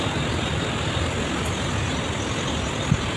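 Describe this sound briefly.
Steady rushing background noise.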